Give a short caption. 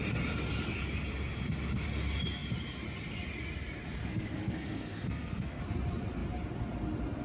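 Deutsche Bahn ICE 3M high-speed train running slowly into the platform, its wheels knocking over rail joints at irregular intervals over a low rumble.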